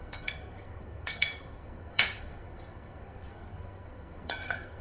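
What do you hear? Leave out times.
A spoon clinking against a plate and the rim of a glass bowl as chopped onion, green chilies and coriander are scraped off the plate into the bowl. The clinks are sharp and ringing.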